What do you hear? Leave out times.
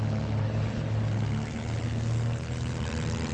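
Engines of several junk cars racing, revving up and down, their overlapping engine notes rising and falling.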